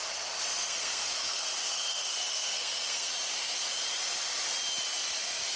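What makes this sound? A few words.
circular saw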